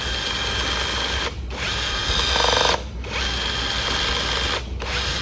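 K-max cordless blind rivet gun with a brushless motor, triggered in repeated cycles: three whirring runs of about a second and a half each with brief pauses between, and a fourth starting near the end. The second run ends in a short rattle.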